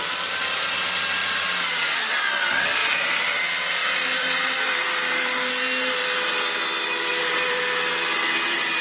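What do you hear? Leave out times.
Handheld corded power saw cutting through plywood.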